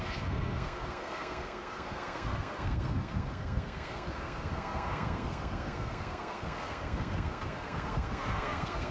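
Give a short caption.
Jet engine noise from a Boeing 737-800's CFM56 turbofans as the airliner rolls along the runway.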